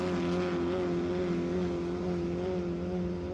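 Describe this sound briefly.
Thai longtail racing boat's engine running at high revs, driving the propeller on its long exposed shaft.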